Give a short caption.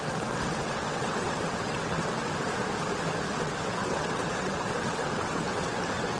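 Forest stream rushing steadily as its water tumbles downhill.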